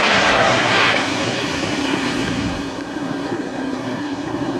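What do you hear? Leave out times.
Business-jet turbofan engines on the runway.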